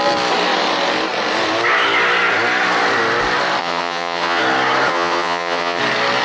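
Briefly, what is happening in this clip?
Two-stroke chainsaw running loudly, its engine pitch wavering up and down as it is revved.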